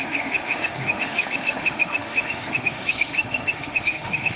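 A small engine running with a fast, even knock, about six beats a second.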